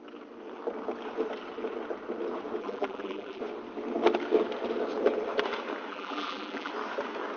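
Hockey skate blades scraping and carving on rink ice as players skate past close by, building up about half a second in, with a few sharp clacks of sticks and puck, the loudest about four seconds in.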